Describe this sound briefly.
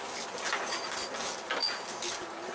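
Scattered light clicks and metallic clinks from tools and engine hardware being handled.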